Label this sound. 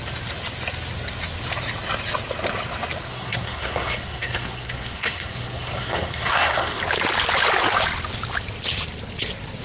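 water sloshing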